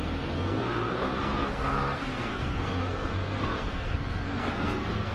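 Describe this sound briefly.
Single-cylinder motorcycle engines running and revving on the move, their pitch rising and falling, as one bike is ridden behind another that is pulled up into a wheelie.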